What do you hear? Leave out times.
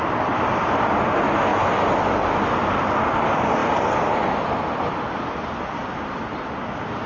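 Road traffic.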